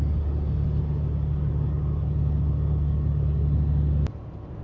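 Steady low drone of a semi truck's engine and road noise heard inside the cab while driving. About four seconds in it cuts off suddenly with a click, leaving a quieter low rumble.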